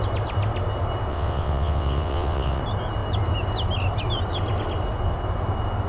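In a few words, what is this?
jet engine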